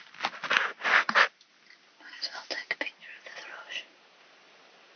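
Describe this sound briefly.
Hushed whispering voices in short bursts.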